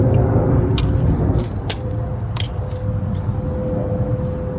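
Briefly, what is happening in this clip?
A passing aircraft's engine drone.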